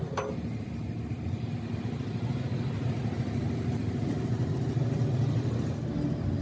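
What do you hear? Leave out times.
Steady low engine rumble.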